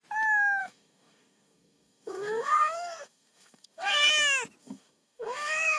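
A domestic cat meowing four times: the first call short, the others drawn out and rising and falling in pitch; the last one cuts off suddenly.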